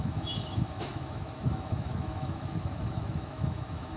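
Steady low rumble of moving air and a faint hum from a small room's fan noise on a clip-on microphone, with a short high chirp about half a second in and a sharp click at about one second.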